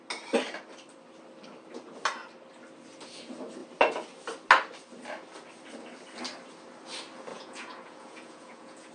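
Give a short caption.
Forks and chopsticks clinking and scraping against plates and bowls during eating.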